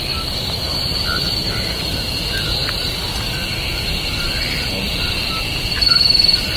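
Outdoor ambience of insects droning steadily at a high pitch, with small scattered chirps and a low rumble underneath. A short louder patch comes about six seconds in.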